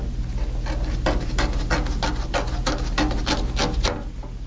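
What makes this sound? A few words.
paper tearing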